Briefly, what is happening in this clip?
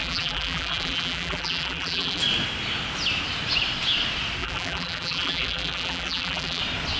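Small birds chirping, a string of short, quick downward-sliding chirps repeated throughout, over steady background noise in a large hall.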